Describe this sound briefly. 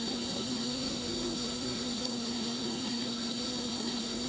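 A steady, unchanging hum of several fixed tones.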